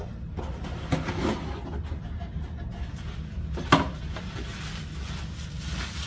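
Cardboard box and plastic-bagged contents being handled as the box is opened: rustling and a few short knocks, the sharpest about four seconds in, over a steady low hum.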